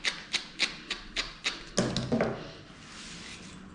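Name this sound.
dog brush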